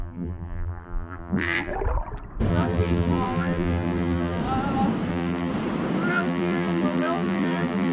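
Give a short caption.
Water sloshing and gurgling around a half-submerged action camera.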